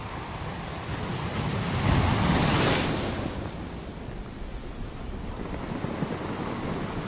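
Wind rushing over the microphone above choppy sea water, a steady noise that swells to a loud rush about two seconds in, then eases back.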